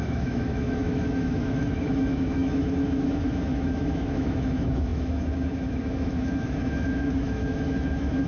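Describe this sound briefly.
Locomotive running on its own along the main line at speed: a steady rumble of wheels on rail, with several held humming tones from the locomotive over it.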